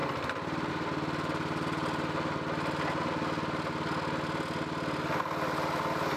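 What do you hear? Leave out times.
Small engine of a homemade tractor running steadily at an even speed, while the tractor drives and works its front loader's hydraulics.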